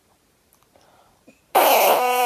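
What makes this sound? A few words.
fart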